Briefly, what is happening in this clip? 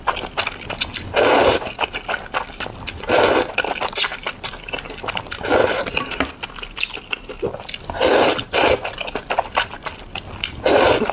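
Close-miked eating of noodles in spicy broth.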